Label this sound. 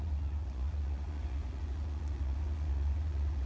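boat engine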